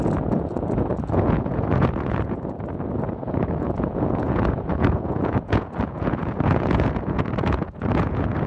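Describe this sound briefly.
Wind buffeting the microphone of a camera carried on a moving bicycle, with road noise and scattered knocks and rattles from the bike.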